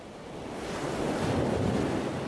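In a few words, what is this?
water waves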